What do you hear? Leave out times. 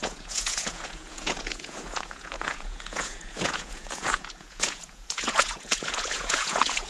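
Hiker's boots sloshing and splashing through standing water on a flooded trail, step after step.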